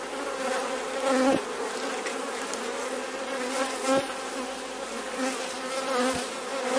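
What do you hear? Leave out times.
Honeybee colony buzzing around an opened hive as a frame of brood is held up: a steady hum of many bees.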